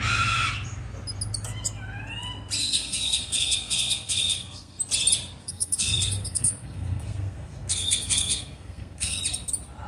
Sound effects > Animals
Zoo - Ambience; Various Parrots and Spider Monkey
Black-handed spider monkey, cockatoo, rose-ringed parakeet, and blue-and-gold macaws can be heard among others. Recorded with an LG Stylus 2022.
aviary, bird, birds, exotic, jungle, macaw, parrot, tropical, zoo